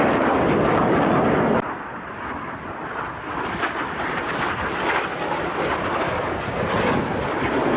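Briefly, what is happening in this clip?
Jet engines of Red Arrows BAE Hawk trainers flying overhead.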